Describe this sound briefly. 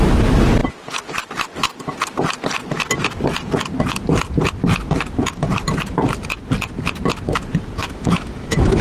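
Food being cut in the kitchen.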